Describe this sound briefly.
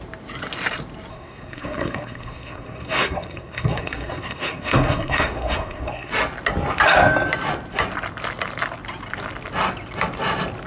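Cheesy pasta bake in meat sauce being scooped out of a baking dish onto a plate: a run of irregular clinks and scrapes of the serving utensil against the dish and plate, with soft sticky scooping sounds.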